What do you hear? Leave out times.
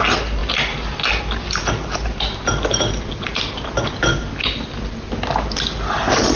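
Close-up mouth sounds of biting and chewing sea snail meat: many short, irregular wet clicks and smacks.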